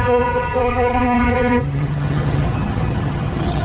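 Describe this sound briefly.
Tanker semi-truck's diesel engine running as the truck drives up and passes, growing louder as it nears.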